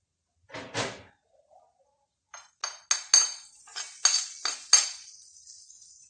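A metal spatula clinking sharply against a small ceramic plate, about eight ringing strikes in quick succession, as food is scraped off the plate into the wok. A faint sizzle from the frying paste in the wok follows.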